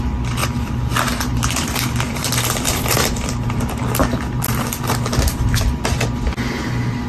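Light clicks and crinkles of plastic coin holders and sleeves being handled and shifted, with one sharper click about three seconds in. A steady low electrical hum runs underneath.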